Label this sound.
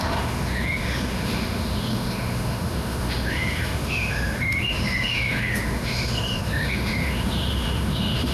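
throwing knife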